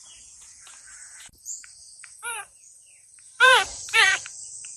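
Baby macaque calling: short wavering squeals, one faint one about two and a half seconds in, then two louder ones close together near the end, over a steady hum of insects.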